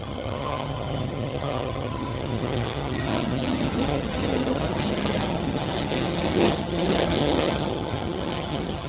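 Jet engine noise from a Lufthansa Airbus A320-family airliner climbing out at takeoff thrust just after liftoff. It builds as the jet passes overhead, peaks about halfway through, then eases slightly as it climbs away.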